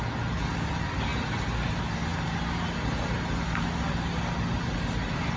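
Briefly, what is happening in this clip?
Jeep Wrangler engine idling steadily with a low, even hum.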